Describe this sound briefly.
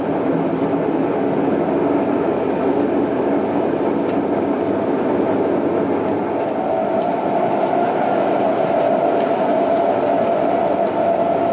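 Tokyo Metro 06 series electric train running at speed, heard inside the passenger car: a steady rumble of wheels on rail under a steady motor whine.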